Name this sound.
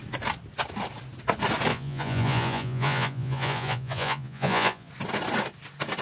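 scraping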